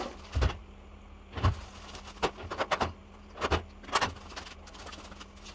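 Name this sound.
lathe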